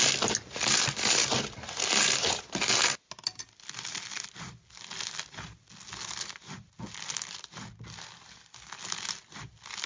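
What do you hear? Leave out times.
Hands squeezing and kneading slime, a dense run of sticky crackles and pops.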